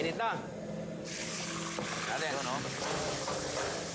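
Beef chunks going into hot oil in a non-stick wok: a loud sizzle starts suddenly about a second in and continues steadily as the meat begins to brown.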